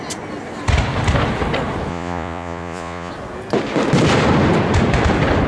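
Aerial firework shells bursting: a sudden loud bang a little over half a second in, followed by a run of sharp cracks, then a second, louder volley about three and a half seconds in with dense crackling bangs.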